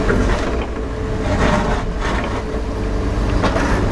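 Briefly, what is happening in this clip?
Volvo 140 excavator's diesel engine running steadily under hydraulic load.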